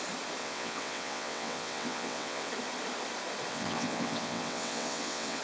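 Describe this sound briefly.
Steady underwater hiss picked up by a diver's camera.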